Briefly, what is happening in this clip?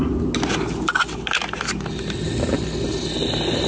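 Handling noise from a handheld camera being moved about: low rustling with several short, sharp clicks and knocks.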